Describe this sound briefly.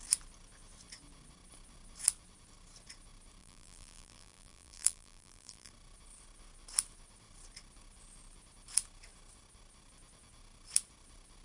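Scissors snipping across a strip of orange fabric, cutting it into squares.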